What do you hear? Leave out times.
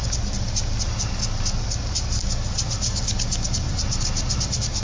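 Stiff paintbrush bristles scratching rapidly back and forth over an action figure's surface in dry-brushing strokes.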